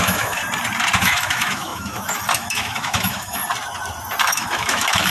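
Steel balls clicking and clattering against Meccano metal strips as they drop and roll through the model, some spilling out through a leak. The clicks come irregularly, with a quick run of them about four and a half seconds in.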